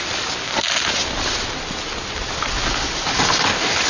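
A few brief rustles and scrapes, the loudest about a second in and another about three and a half seconds in.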